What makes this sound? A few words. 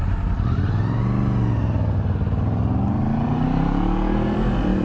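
motorcycle engine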